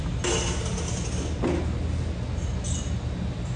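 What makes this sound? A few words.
mahjong tiles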